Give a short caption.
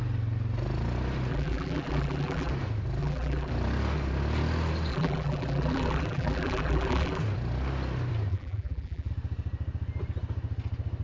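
Yamaha Rhino UTV's single-cylinder engine working up a steep rocky trail, with rocks and gravel clattering against the tyres and body.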